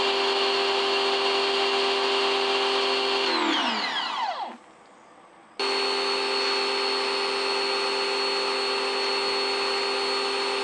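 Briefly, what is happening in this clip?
Briggs & Stratton S1800 electric pressure washer's motor and pump running with a steady whine.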